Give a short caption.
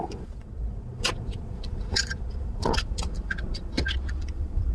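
Scattered light clicks, taps and short rustles from hands working electrical tape onto a metal frame on a wooden bench: pressing the tape flat and trimming it with a utility knife.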